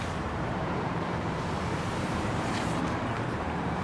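Steady low rumble of motor-vehicle noise.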